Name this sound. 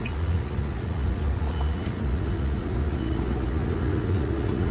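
glassware handling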